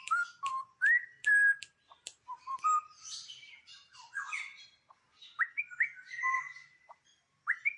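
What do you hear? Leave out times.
Straw-headed bulbul (cucak rowo) singing: loud runs of short whistled notes that rise and fall, with brief pauses between phrases.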